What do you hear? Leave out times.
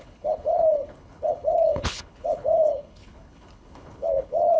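Spotted dove cooing in a cage.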